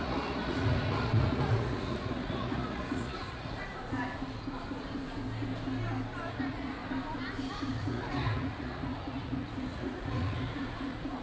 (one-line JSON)
{"title": "New Taipei City Government, Taiwan - Walking in the City Hall lobby", "date": "2015-09-20 11:07:00", "description": "Walking in the City Hall lobby", "latitude": "25.01", "longitude": "121.47", "altitude": "22", "timezone": "Asia/Taipei"}